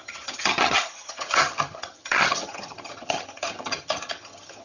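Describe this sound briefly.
Hand work on a small steel part clamped in a bench vise: irregular metallic clicks, taps and short scrapes, stopping and starting.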